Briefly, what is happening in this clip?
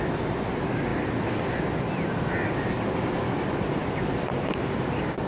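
Outdoor ambience: a steady low background rumble.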